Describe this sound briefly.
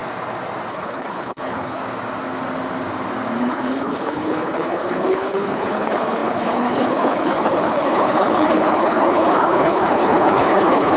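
MTR M-Train (Tsuen Wan line stock) pulling out of a station and accelerating hard into a tunnel, heard from inside the car.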